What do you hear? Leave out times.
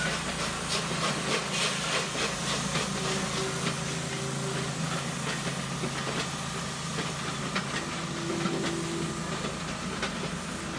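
Steam locomotive moving slowly with its passenger carriages, steam hissing and wheels clicking over the rail joints, over a steady low hum.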